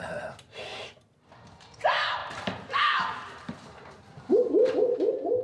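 A man's wordless vocal warm-up: sustained voiced tones, swooping slides in pitch, and near the end a quick run of short repeated notes.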